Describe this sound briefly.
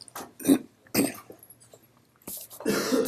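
Typing on a computer keyboard: an irregular patter of key clicks.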